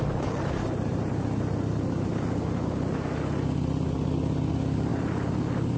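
Motorcycle engine running steadily while the bike is under way, a constant low drone.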